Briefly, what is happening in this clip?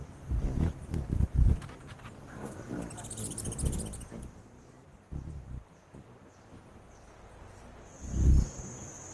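Forest insects calling.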